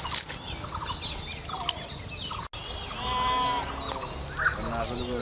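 Domestic fowl clucking in short, quick calls, with a brief dropout just under halfway and longer drawn-out animal calls afterwards.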